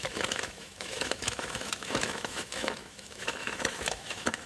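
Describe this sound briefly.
Purple-dyed gym chalk, topped with cornstarch, crushed and crumbled by hand: a continuous dry crunching and crackling.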